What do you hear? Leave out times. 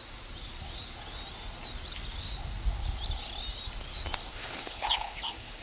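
Bush ambience: insects drone steadily at a high pitch while birds give many short chirps.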